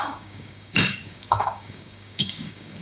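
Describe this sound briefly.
Red fraction pieces of a Montessori fraction circle set being lifted out of and set back into their green frames and laid on a carpet: a few light clicks and short scrapes.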